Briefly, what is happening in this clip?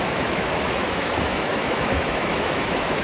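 Shallow river rapids running over rocks: a steady, even rush of water.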